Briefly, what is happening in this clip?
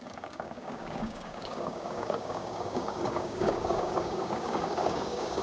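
2018 Club Car Precedent 48-volt electric golf cart driving over a gravel driveway, its tyres crunching steadily on the loose stones, running under power on a newly fitted MCOR-4 motor controller.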